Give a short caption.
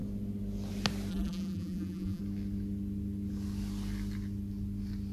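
A steady low hum.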